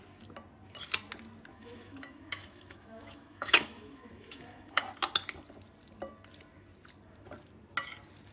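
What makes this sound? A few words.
spoon and bowl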